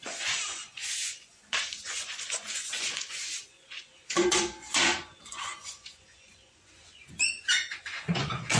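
Handling sounds of a paper-towel-covered bowl being set into a microwave oven: light rustling and scraping, then two sharp knocks as it goes onto the turntable about halfway through. Near the end the microwave door is pushed shut with a low thump.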